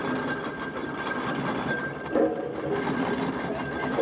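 Steam road roller running along the road, its engine and motion giving a fast, even mechanical clatter, with a thin steady high tone over it.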